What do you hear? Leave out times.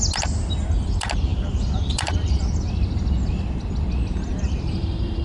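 Outdoor ambience of small birds chirping in quick, falling trills over a steady low rumble.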